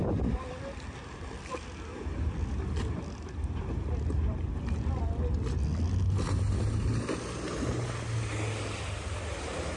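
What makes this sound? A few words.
yacht engine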